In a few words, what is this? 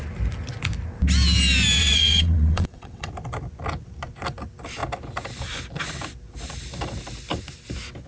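electric screwdriver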